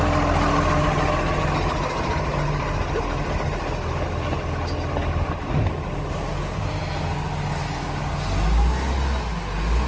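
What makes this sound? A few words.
garbage truck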